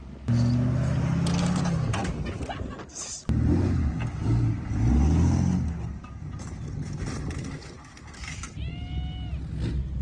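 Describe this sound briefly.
Lifted pickup trucks driving over a collapsed metal canopy tent frame to flatten it, their engines revving in several bursts, with sharp crunches and rattles of the bent tubing in between.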